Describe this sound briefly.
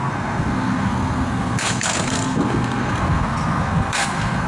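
A softball bat striking softballs.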